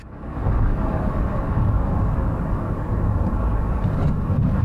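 Steady low rumble of a car driving along a road, engine and tyre noise heard from inside the cabin through a dashcam microphone.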